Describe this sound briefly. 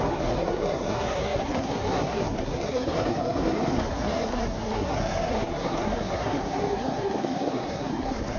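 Steady low rumbling noise of riding down the street: wind buffeting the microphone, mixed with skateboard wheels rolling on asphalt.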